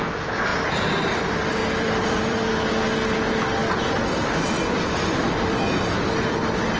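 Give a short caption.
Trawler deck machinery running: a steady mechanical drone of the winches and net drum, with a hum at two held pitches.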